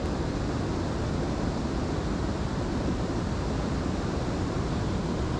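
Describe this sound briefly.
Steady rushing of river water spilling over a low dam.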